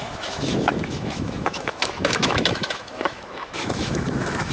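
Skateboard wheels rolling over wet concrete: a steady low rumble with scattered clicks and knocks.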